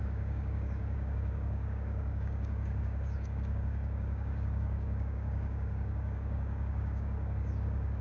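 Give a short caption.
Steady low mechanical hum, like an engine running at constant speed, with no change in pitch or level. A few faint, short high chirps come now and then over it.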